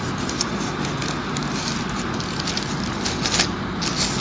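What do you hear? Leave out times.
Folded paper units of a 3D origami model rustling and ticking faintly as fingers press and brush through them.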